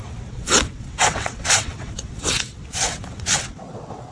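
A brush marker scratching across paper in about seven quick, short strokes at a fairly even pace, with one sharp tick about halfway through.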